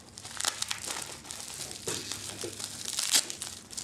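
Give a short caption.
Plastic packaging being crinkled and worked open by hand, as a small parcel is unwrapped.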